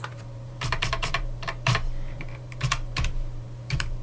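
Computer keyboard typing: irregular key clicks that start just under a second in, over a faint low steady hum.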